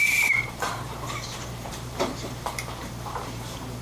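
A child blowing a small whistle: one steady high note with breathy air around it, which stops about half a second in. After it, only quiet room sound with a low hum.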